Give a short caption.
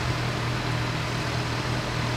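Steady low vehicle rumble under an even background rush, with no bell or horn.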